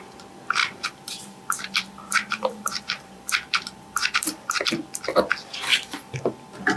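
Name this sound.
hot glue gun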